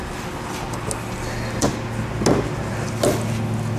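Three short, sharp clicks spaced under a second apart as a drilled-out plastic push rivet in the fender liner is worked loose by hand, over a steady low hum.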